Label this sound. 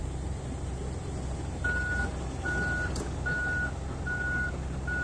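excavator alarm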